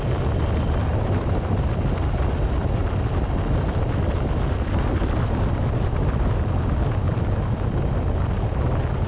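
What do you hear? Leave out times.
Riding motorcycle at road speed: wind rushing and buffeting over the microphone, with the engine running underneath.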